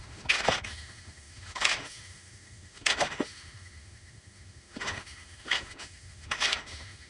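Aerosol spray paint can spraying black paint onto a plywood board in short hissing bursts, about seven of them, roughly one a second.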